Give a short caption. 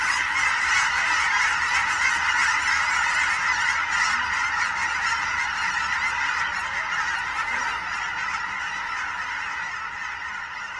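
A large flock of birds calling together in a dense, continuous chorus as it flies over.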